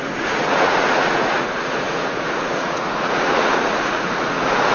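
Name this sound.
wind noise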